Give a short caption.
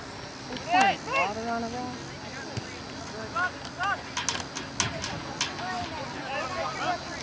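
Shouted calls from voices across an outdoor soccer field during play, short and scattered.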